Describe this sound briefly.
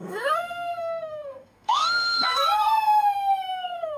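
Small chihuahua howling.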